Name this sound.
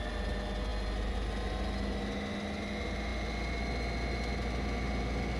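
alternator test bench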